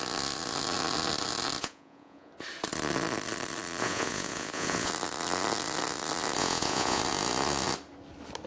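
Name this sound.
angle grinder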